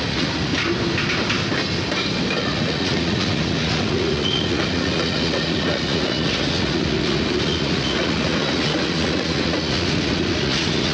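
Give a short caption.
Freight train of covered grain hopper cars rolling past, a steady rumble of steel wheels on rail with clicking as the wheels cross rail joints.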